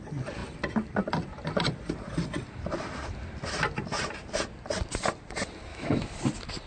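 Irregular light clicks, taps and rubbing of hands handling the rubber fuel hoses and plastic clips on a diesel fuel filter housing.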